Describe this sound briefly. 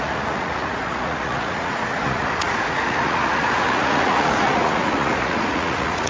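Steady city street traffic: cars driving past on a busy road.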